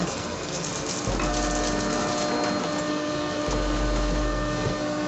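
Vinyl cutting plotter cutting a vinyl sheet, its stepper motors whirring in steady tones as the blade carriage and feed rollers move. The tones break off and change pitch a few times, and a low hum comes in twice.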